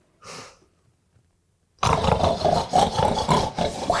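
Loud animal-like growling and roaring that starts suddenly about two seconds in, after near silence.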